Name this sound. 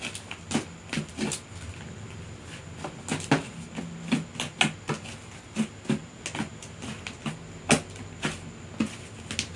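slime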